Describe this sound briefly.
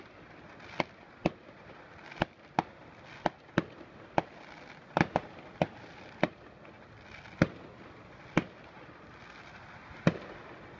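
Fireworks display.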